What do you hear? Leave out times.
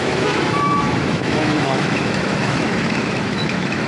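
Busy street traffic, with motorcycles and tricycles running past.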